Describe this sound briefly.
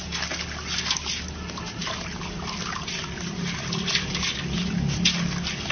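Dry sand-cement crumbling in the hands and dropping into water in a steel bowl: gritty crunching and crackling with trickling and sloshing water, over a steady low hum.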